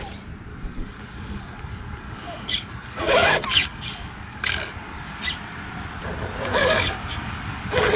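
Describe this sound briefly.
Redcat Gen8 RC rock crawler climbing over boulders: short, separate bursts of electric motor and gear noise as it is throttled in spurts, mixed with tyres scrabbling and scraping on the rock.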